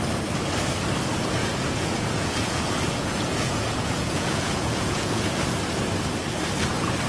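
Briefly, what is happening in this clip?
Small two-tier waterfall on a mountain stream, water cascading over rock in a steady, unbroken rush.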